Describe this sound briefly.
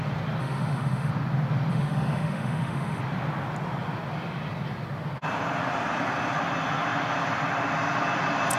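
Twin F404 jet engines of a Swiss F/A-18 Hornet running at low power while it taxis: a steady jet rumble with a faint whine, slowly growing louder.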